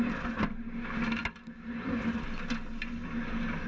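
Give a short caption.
Formula offroad buggy's engine heard from onboard, running steadily through a hillclimb run, with several sharp knocks from the chassis and dirt striking the car.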